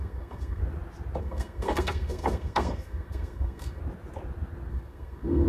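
Hand tools knocking and clicking on metal a few times. Near the end a louder rasping, rhythmic working noise starts, about three strokes a second, as the engine-mount bolts are worked loose.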